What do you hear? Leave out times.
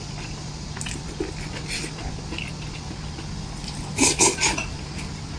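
Someone eating noodles with chopsticks: small clicks of chopsticks against a porcelain bowl and chewing.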